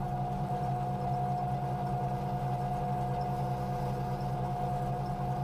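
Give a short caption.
Sampo 580 combine harvester running steadily while cutting barley: an even engine and machinery drone with a constant whine on top.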